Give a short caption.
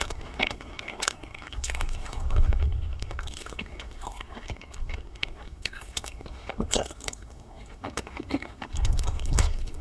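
Close-miked eating: chewing and wet mouth clicks of braised chicken and cream spaghetti.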